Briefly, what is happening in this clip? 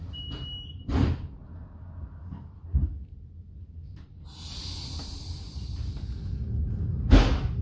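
Inside a Swiss SBB regional train at a stop: the door-closing warning beeps sound a few times.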